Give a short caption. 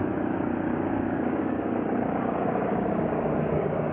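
An engine running steadily, a continuous low hum with no break.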